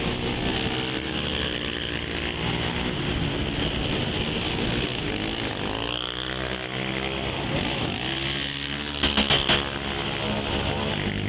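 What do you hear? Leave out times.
Motorcycle engines running and revving unevenly.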